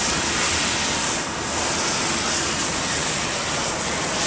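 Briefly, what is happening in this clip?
Steady, loud noise of fire apparatus working a large building fire. Diesel engines run the pumps and water streams from aerial ladders pour onto the burning buildings, with voices in the background.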